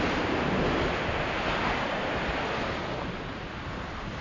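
Ocean surf and wind, with gusts buffeting the microphone: a steady rush of noise, a little stronger in the first couple of seconds and easing slightly after about three seconds.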